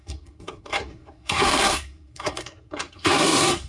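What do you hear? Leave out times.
Cordless drill running in three short bursts as it backs out screws.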